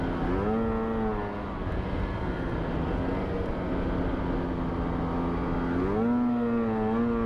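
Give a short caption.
Polaris snowmobile's two-stroke engine running under way on a snow trail, with the revs rising and easing off several times as the throttle is worked.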